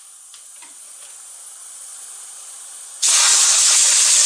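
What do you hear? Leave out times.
Model diagonal paddle-steamer engine hissing.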